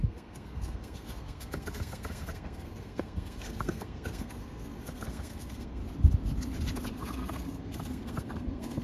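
A rag-wrapped screwdriver rubbing and scraping inside the plastic fan housing of a STIHL FS250 brush cutter, with many small clicks and taps as the tool and housing are handled, and a heavier knock about five and a half seconds in.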